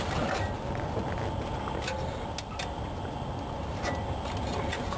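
Baling wire and hands working into an engine's spark plug hole: a few light, scattered clicks and scrapes of wire against metal, over a steady background hum.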